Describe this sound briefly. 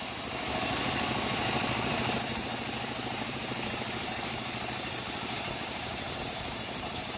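Homemade band sawmill running, its engine driving the band blade as it rips a teak log into slabs; the cutting noise over the steady engine rises and falls as the log is pushed through the blade.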